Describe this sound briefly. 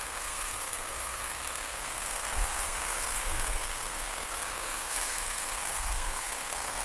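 Nutria meat frying on a sadj, a hot iron pan, with a steady sizzling hiss.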